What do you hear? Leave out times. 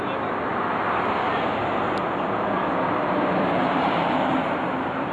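Steady city traffic passing close by.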